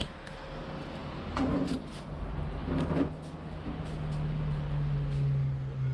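A vehicle's engine drone that grows louder over several seconds, with a few sharp knocks and clatters about one and a half and two and a half seconds in.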